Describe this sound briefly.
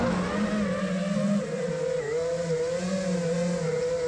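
Brushless motors and propellers of a 5-inch FPV quadcopter, an iFlight Nazgul Evoque F5, whining as heard from its onboard camera, the pitch rising and falling with the throttle.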